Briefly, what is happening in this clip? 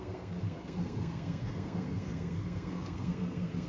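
A low, steady engine drone.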